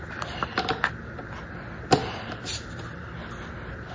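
Scattered light clicks and taps of hands handling parts and wires during assembly, with one sharper knock about two seconds in.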